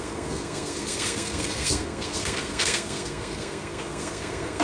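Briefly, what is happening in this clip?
Hand rubbing oil over a sheet of butter paper: soft rustling and brushing of the paper, with a couple of brief scratchy rustles.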